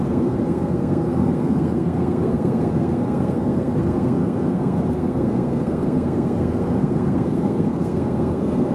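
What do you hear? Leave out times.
Steady cabin drone of a Boeing 737-800 in flight, heard from a window seat behind the wing: its CFM56-7B engines and the airflow over the fuselage make an even, unchanging noise.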